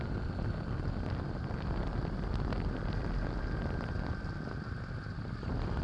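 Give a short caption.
Honda Shadow Aero 750's V-twin engine running at road speed under way, mixed with wind noise on the microphone.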